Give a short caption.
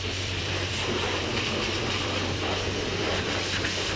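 High-pressure jet-wash lance spraying water onto a motorcycle's bodywork: a steady, even hiss of the spray over the constant low hum of the wash pump.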